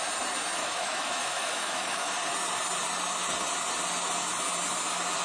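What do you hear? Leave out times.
Electric heat gun running, a steady rush of blown air as it plays over wet epoxy resin to push the white resin into lacy ocean-foam cells.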